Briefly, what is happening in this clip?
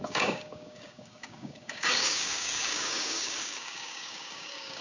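Band saw ripping through a hardwood block with a steady cutting hiss.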